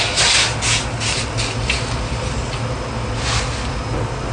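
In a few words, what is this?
kitchenware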